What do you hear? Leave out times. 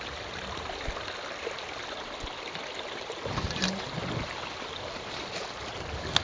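A creek or stream running steadily, an even rushing of water.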